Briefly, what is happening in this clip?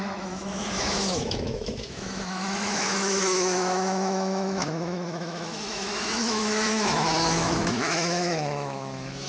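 Škoda Fabia R5 rally car's 1.6-litre turbocharged four-cylinder engine revving hard at speed, its pitch climbing and dropping again and again as the sequential gearbox shifts up and down.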